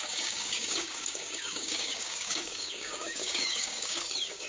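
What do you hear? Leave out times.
A few knocks.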